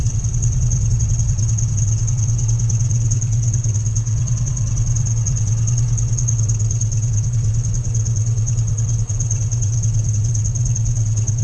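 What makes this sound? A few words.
motorcycle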